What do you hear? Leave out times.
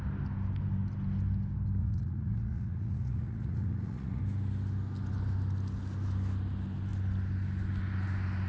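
A motor vehicle's engine running at a steady low pitch, with light rustling over it.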